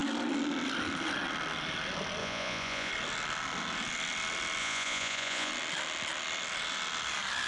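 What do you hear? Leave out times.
Dairy barn ambience: Holstein cattle calling over a steady mechanical hum.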